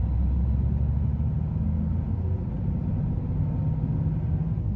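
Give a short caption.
5.9 L 12-valve Cummins turbo diesel in a 1994 Dodge Ram 3500, running steadily as the truck drives, heard from inside the cab.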